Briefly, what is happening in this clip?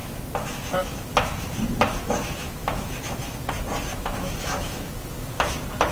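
Chalk writing on a chalkboard: an irregular run of faint taps and short scratches as letters are written.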